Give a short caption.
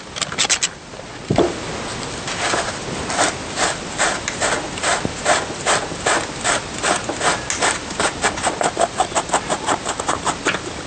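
A socket ratchet clicks in short runs as the gearbox top-cover bolts are undone.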